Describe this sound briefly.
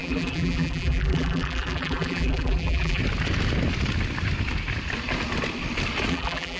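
Mountain bike rolling fast down a rough dirt and rock singletrack: wind buffeting the microphone over the rattle and crunch of the tyres and bike on the trail.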